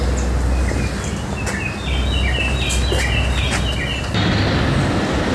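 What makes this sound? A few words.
birds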